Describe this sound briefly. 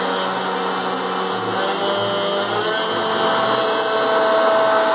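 Electric motor and propeller of an RC balsa Piper Cub model running on the ground.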